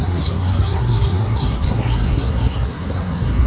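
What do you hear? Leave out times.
Muscovy ducklings peeping: many short, high chirps, often in quick runs, over a steady low rumble.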